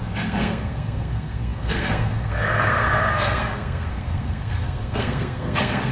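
A goat bleats once, about two and a half seconds in, over the steady low hum of the milking machinery. Short metallic clanks from the parlour's stalls and fittings come every second or two.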